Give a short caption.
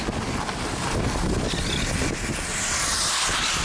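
Strong gusty storm wind buffeting the microphone, a heavy low rumble under a rushing hiss.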